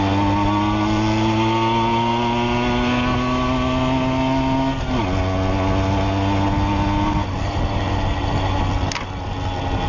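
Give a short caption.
Simson S50 B2 moped's 50 cc two-stroke single-cylinder engine running under way.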